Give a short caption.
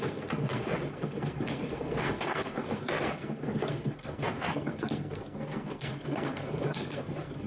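Mahjong tiles clicking and clacking as players draw tiles from the walls and discard them onto the table.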